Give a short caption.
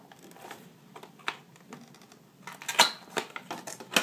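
Small clicks, taps and rustles of a fingerboard deck and its packaging being handled on a table.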